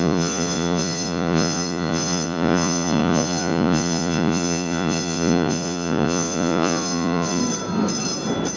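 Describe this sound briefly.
Narrow-gauge steam train running.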